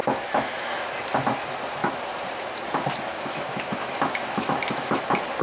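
Irregular light metal clicks and knocks from a steel gear puller being handled and its screw turned by hand to draw a part off a model engine's crankshaft.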